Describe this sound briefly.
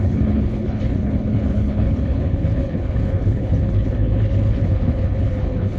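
Inside a CAF Urbos 100 light rail tram running along the street.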